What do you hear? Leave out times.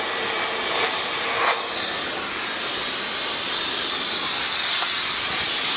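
Spray foam gun hissing: a couple of short purge blasts into a bucket.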